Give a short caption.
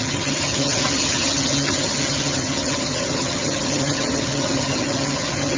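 A steady machine hum over an even hiss.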